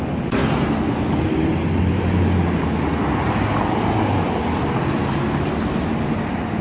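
City street traffic with cars driving past, one passing close near the middle.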